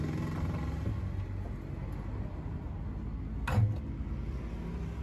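A single sharp metal clunk about four seconds in, as the engine block is shifted into position by hand under the van, over a steady low rumble.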